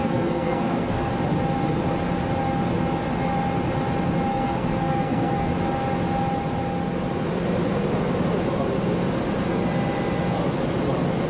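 CNC milling under flood coolant in a Matsuura CUBLEX-42 five-axis machine, an end mill cutting a motorcycle part from solid: a steady hiss of coolant spray and cutting with a steady high tone from the cut. The tone drops out about seven and a half seconds in and comes back briefly near the end.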